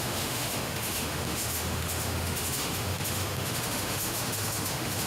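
Fingertip rubbing charcoal on drawing paper, a faint run of short, scratchy strokes several times a second, smoothing out spotty patches in the charcoal. A low steady hum sits underneath.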